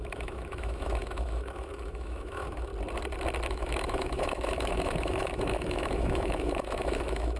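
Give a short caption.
Mountain bike ridden along a dry dirt trail: tyres rolling over packed dirt with occasional small rattles from the bike, under steady wind rumble on the camera's microphone.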